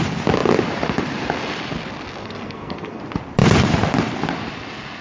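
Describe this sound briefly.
Aerial fireworks display: shells bursting in a rapid run of bangs and crackles.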